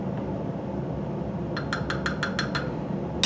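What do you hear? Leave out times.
A plastic measuring spoon clicking against a small glass jar while a vinaigrette is mixed.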